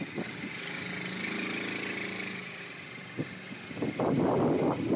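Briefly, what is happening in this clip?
Engine of a small delivery vehicle running as it drives along, heard from inside the cab.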